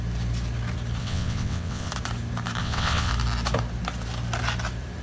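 Soft rustling of yarn and a cardboard strip being handled, the card wound with yarn, with a few faint clicks. A steady low hum runs underneath.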